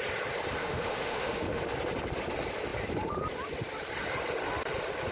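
Wind buffeting the microphone in irregular gusts over a steady rushing noise.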